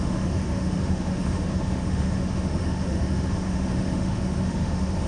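Steady cabin noise inside an Embraer EMB145 regional jet: a low rumble and even hum from its two rear-mounted Rolls-Royce AE 3007 turbofans, with a wash of air noise over it.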